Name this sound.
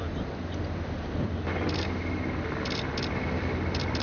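boat engine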